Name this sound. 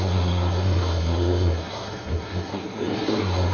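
truck engine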